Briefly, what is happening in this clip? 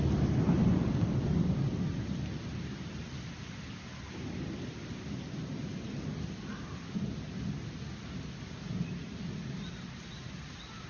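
Heavy rain falling with a steady hiss.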